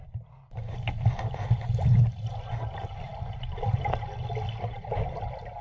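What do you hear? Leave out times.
Water splashing at the surface as a freediver duck-dives.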